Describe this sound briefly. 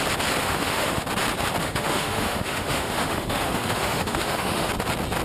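Loud, steady wind rush buffeting the microphone of a camera mounted on a motorcycle moving at road speed, mixed with the motorcycle running.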